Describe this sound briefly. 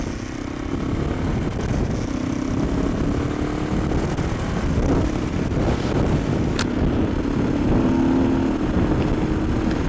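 Motorcycle engine running.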